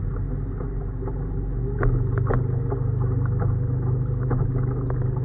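A 2 hp Honda four-stroke outboard motor running steadily, pushing a small boat along, with a little more power from about two seconds in.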